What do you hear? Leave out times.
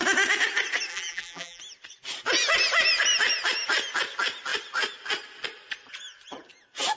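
Laughter: several bouts of quick, pulsed ha-ha-ha, some of them high-pitched, broken by short pauses.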